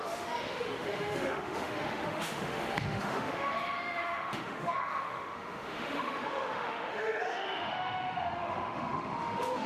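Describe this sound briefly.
Ice hockey rink sounds: indistinct shouting voices mixed with repeated thuds and slams of pucks and players hitting the boards, in a large reverberant arena.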